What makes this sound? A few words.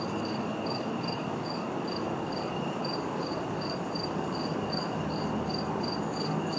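cricket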